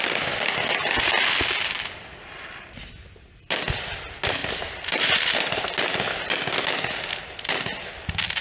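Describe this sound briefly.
Aerial fireworks bursting in two volleys.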